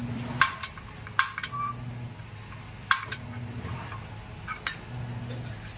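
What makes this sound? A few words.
stove igniter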